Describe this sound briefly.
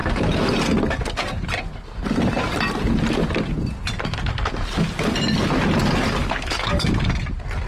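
Mixed scrap metal being pulled from a truck bed and tossed, clattering and clanking again and again, with brief metallic rings among the knocks.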